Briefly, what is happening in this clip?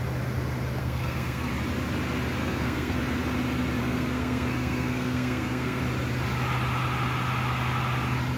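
Steady drone of a Beechcraft King Air F90's twin turboprop engines and propellers, heard from inside the cabin in flight.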